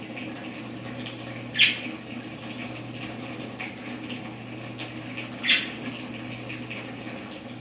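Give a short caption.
Water trickling and splashing steadily from a pumped shower arch into a budgerigar bathing tub, over the steady low hum of its small pump.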